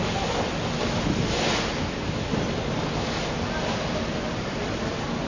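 Sea swell washing against the hulls below, with wind buffeting the microphone; a louder rush of water about one and a half seconds in.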